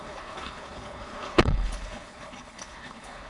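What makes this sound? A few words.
thump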